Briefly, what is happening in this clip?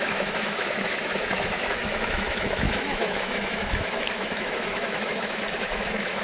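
Stream water running over rocks, a steady rush.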